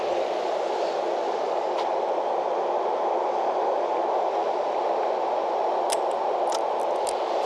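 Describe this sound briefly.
Ocean surf washing onto the beach: a steady, even rushing noise of waves with almost no rise and fall.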